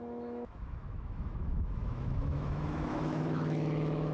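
Muscle car engine held at steady revs, then, after an abrupt change just under half a second in, a car engine running hard under acceleration, loudest in the middle and dropping away sharply near the end.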